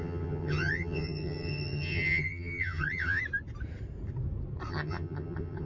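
A toddler squealing with delight in high-pitched gliding and wobbling shrieks, mostly in the first half, over the steady low rumble of a moving car. A short lower voice slides down near the end.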